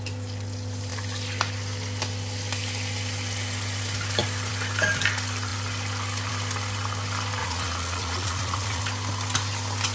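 An egg frying in hot oil in a nonstick pan: a steady sizzle that builds up about half a second in. Near the end come a few light clicks as a spatula goes under a pancake in the next pan.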